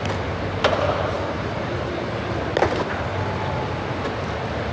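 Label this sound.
baseball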